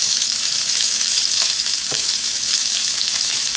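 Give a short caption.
Kimchi dumplings frying in oil in a frying pan.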